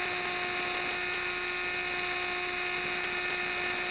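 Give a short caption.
Model aircraft motor and propeller running with a steady whine, heard from a camera mounted on the wing.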